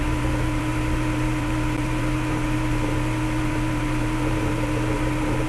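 Steady hum with a few held tones over a faint hiss: unchanging background noise on the recording.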